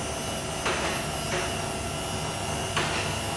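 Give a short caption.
Mobile column lifts raising a heavy truck: the lift's motor hums steadily.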